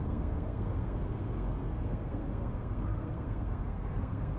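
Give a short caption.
Road traffic on a city street.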